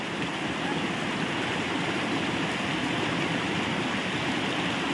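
Small stream running steadily over rocks in a low cascade.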